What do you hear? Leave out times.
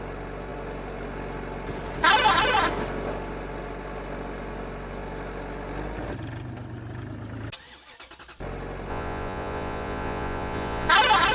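Vehicle engine sound running steadily.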